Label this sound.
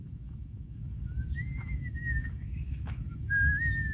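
whistle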